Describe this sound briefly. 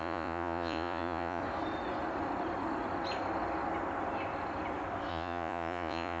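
City background noise: a steady rumble of traffic with a faint hum, and birds chirping over it.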